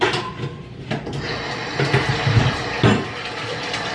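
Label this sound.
kitchen sink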